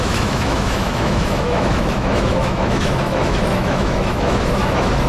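Machinery of an old-fashioned 1800s sawmill running: gears, shafts and log carriage making a steady mechanical rumble and rattle.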